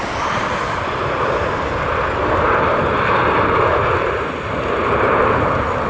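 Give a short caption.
Airbus A320 jet airliner landing.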